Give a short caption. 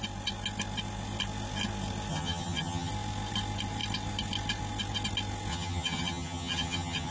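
Vacuum pump running with a steady hum and a fast crackling rattle, drawing air out of a phone-screen laminating mold through its hose.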